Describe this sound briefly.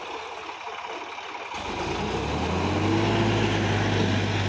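Sonalika DI-50 RX tractor's diesel engine working under load as it pulls through wet mud and climbs a bank.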